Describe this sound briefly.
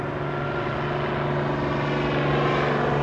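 Piper PA-46-350P Malibu Mirage's single turbocharged six-cylinder piston engine and propeller at takeoff power, growing louder as the plane comes down the runway and lifts off. The drone peaks as the plane passes.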